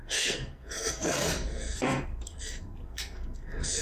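People eating at a table: chopsticks clicking against bowls and dishes and chewing on stir-fried silkworm pupae, with a few short wordless voice sounds in the first two seconds.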